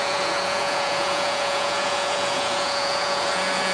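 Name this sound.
CNC router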